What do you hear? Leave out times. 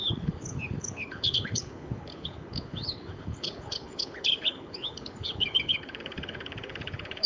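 Many small birds chirping and twittering over a low background noise, with a few longer buzzing trills.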